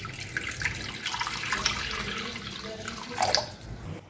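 Water poured in a stream into an empty metal karahi (wok), splashing and running steadily, with one louder splash. The pour stops near the end.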